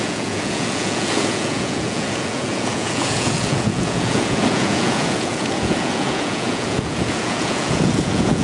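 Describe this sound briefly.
Wind buffeting the microphone in gusts, over the wash of choppy water.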